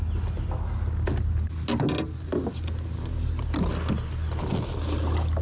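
Electric trolling motor running with a steady low hum, broken from about one and a half seconds in by several sharp knocks and clunks as the propeller strikes rocks.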